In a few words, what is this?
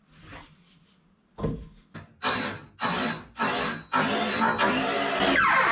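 drill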